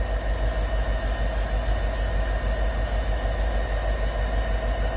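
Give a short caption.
An engine idling: a steady, low, evenly pulsing rumble with a few faint steady high tones above it.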